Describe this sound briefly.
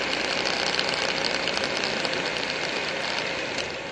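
Buell 1125R V-twin motorcycle engine running at road speed under heavy wind rush on the bike-mounted camera.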